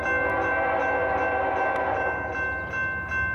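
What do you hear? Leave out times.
Long train of loaded tank cars rolling past close by, wheels clacking over the rail joints.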